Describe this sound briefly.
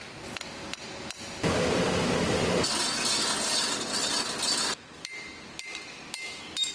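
Workshop sounds from chisel making, cut together in quick succession: stretches of steady machine noise from metal turning and grinding alternate with runs of sharp hammer knocks and clicks on steel.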